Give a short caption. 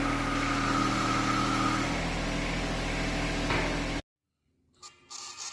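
Compact diesel tractor running steadily.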